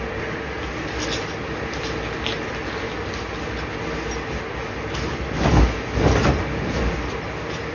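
A cotton bed sheet rustling and swishing as it is pulled across and shaken out over a mattress, loudest in two swishes about five and a half to six and a half seconds in, with keys jangling lightly. A faint steady hum runs underneath.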